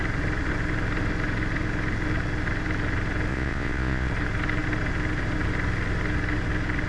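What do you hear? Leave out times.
Robinson R22 helicopter's engine and two-blade rotor heard from inside the cabin, a steady, unchanging drone with a constant low hum as the helicopter hovers a few feet up and makes a slow pedal turn.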